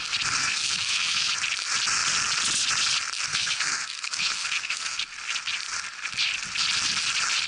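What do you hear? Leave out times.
Blizzard wind driving snow, a harsh crackling hiss that rises and falls with the gusts and briefly eases a few times.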